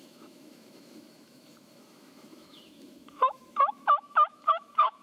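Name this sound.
turkey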